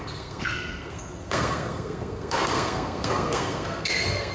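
Badminton rackets hitting a shuttlecock about once a second, sharp cracks that echo in a large sports hall, with a few short squeaks in between.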